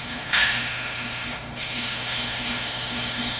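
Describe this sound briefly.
Aerosol spray can hissing in a run of long bursts with short breaks between them as a paint restorer is sprayed onto the mixer's painted metal, with two sharp ticks among the bursts.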